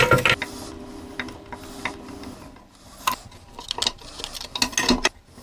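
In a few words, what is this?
rotary tool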